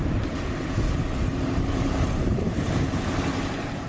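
Diesel engine of a self-loader truck hauling an excavator, running with a steady low rumble and hum as the truck drives past close by, with wind on the microphone. The sound fades away near the end.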